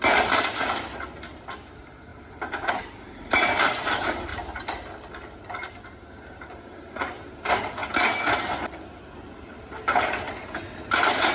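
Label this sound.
hydraulic breaker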